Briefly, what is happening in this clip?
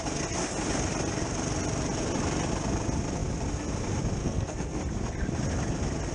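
Onboard sound of a rental kart at speed: its small engine running hard under heavy wind noise on the open kart, with a steady high-pitched whine throughout.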